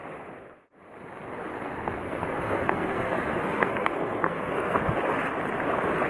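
Sea surf washing and breaking against a rocky shoreline, a steady rushing noise that briefly drops out about a second in, with a few faint small ticks.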